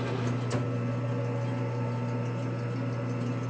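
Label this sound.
lathe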